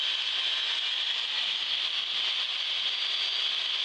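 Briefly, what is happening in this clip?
Jobsite table saw running steadily as it rips a long sheet of plywood lengthwise into a strip, with a high whine and the blade cutting through the wood.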